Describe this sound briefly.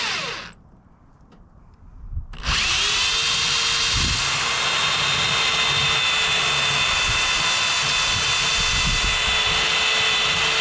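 Corded electric drill running.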